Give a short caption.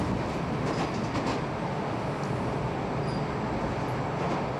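Tram running noise heard from inside the passenger car: a steady rumble of motors and wheels on rails.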